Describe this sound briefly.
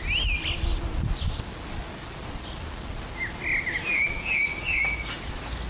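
Common blackbird singing.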